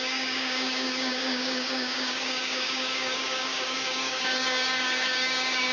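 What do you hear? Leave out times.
Electric triangular detail sander running steadily against a wooden hammer handle, a steady motor hum that starts abruptly and shifts slightly in pitch a couple of times.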